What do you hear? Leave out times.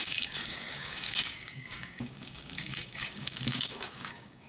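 Hands squishing and stretching slime, giving dense, irregular crackling and popping.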